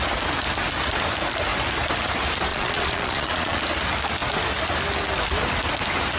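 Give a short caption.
Light drizzle falling steadily, a fine patter of raindrops on wet ground.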